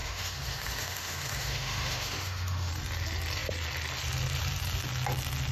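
Vegetables and quinoa sizzling in a hot pan while being stirred together, with a steady low hum underneath. Two sharp clinks of the utensil against the pan come a little past the middle and again near the end.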